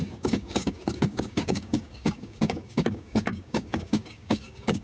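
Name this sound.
digging tool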